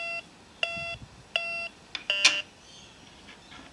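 MD-9020C metal detector beeping as its coil is passed over a dollar coin: three identical short beeps about three-quarters of a second apart, then a brief rougher-sounding tone with a click.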